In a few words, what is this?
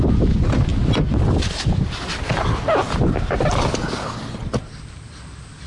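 wind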